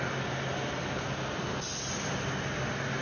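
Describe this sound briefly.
Idling fire truck engines giving a steady low hum, with voices in the background.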